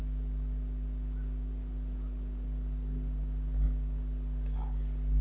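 Steady low electrical hum, with a couple of faint soft knocks about three and a half and five seconds in.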